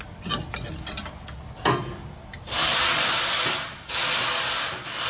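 A few sharp metal clicks from a wrench on a brake caliper bolt, then two long hissing bursts of about a second each.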